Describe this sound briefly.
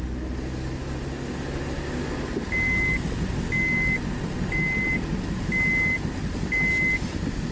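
A car's engine and road noise heard from inside the cabin while driving, in a car that is said to be making knocking sounds.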